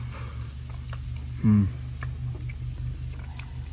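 A man tasting a forkful of rice: faint small mouth clicks of chewing and one short, falling appreciative "mm" about one and a half seconds in, over a steady low hum.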